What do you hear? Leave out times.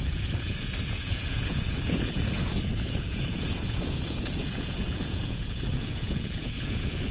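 Mountain bike descending a rough, rocky mountain trail: a steady, loud rumble and rattle of tyres and bike over stones.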